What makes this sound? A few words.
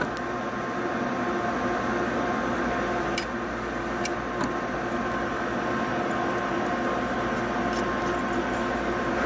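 spot welder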